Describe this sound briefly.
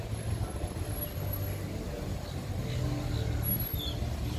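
Street traffic ambience: a steady low rumble of cars on the road.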